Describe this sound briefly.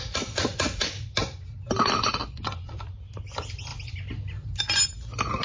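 Pine 2x4 boards knocking and clattering on concrete as they are handled.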